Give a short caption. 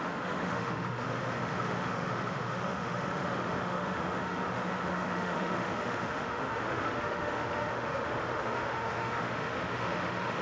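Western Star semi truck's diesel engine idling steadily.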